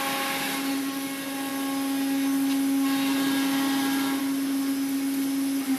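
Omnitech nested-base CNC router's spindle running at one steady high pitch over the hiss of its dust extraction while it routes sheet stock. Just before the end the pitch begins to fall as the spindle slows.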